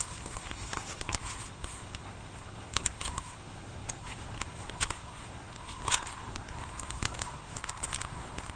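Origami paper crinkling and crackling in the fingers as it is folded and squash-folded, in scattered short rustles with a few sharper crackles a couple of seconds apart.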